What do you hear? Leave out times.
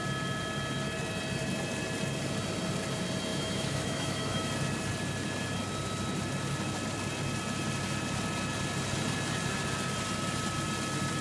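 Helicopter in flight, heard from inside the cabin: a steady, loud drone of engine and rotor with a steady high-pitched whine over it.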